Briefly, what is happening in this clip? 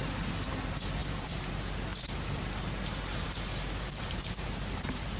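Outdoor ambience: a steady low hum with about a dozen short, high-pitched chirps or ticks scattered irregularly through it.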